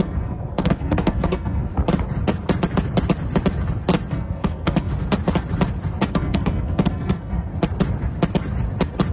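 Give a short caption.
BM-21 Grad multiple rocket launchers firing a salvo.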